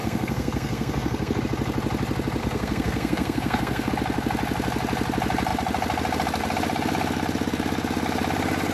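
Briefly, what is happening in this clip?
Mobile rice thresher driven by its red EMEI single-cylinder diesel engine, running steadily with a fast, even pulse.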